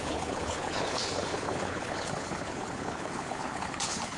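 Steady outdoor street noise with a low rumble that fades about a second in, and a single sharp click about four seconds in.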